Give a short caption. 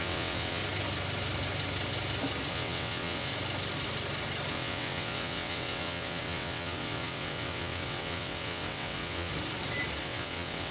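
Kia K7 (Cadenza) engine idling steadily after being remote-started by its aftermarket alarm to charge the battery.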